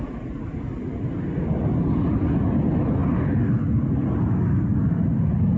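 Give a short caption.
Twin Pratt & Whitney PW535E turbofans of an Embraer Phenom 300 at takeoff power as the jet climbs away after liftoff: a loud, steady jet rumble.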